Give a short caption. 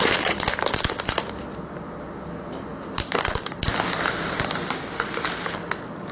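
Plastic wrapper of a Popin' Cookin' candy kit crinkling as it is handled and turned over, in two spells of crackly rustling.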